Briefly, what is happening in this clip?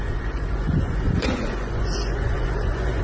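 Car body handling.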